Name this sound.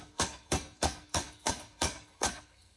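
hammer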